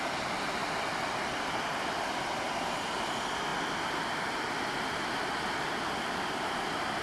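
Tia Falls waterfall: a steady, even rushing of falling water.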